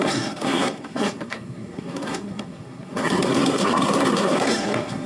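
Electric sewing machine stitching in two runs: a short run of about a second near the start, then a longer steady run of about two seconds from just past halfway, with a few light clicks in between.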